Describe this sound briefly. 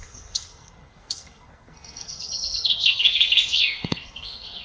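High-pitched wild animal calls.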